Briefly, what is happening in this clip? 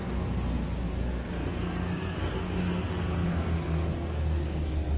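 Street traffic at a road junction: a motor scooter's engine passes, with a steady hum of other traffic.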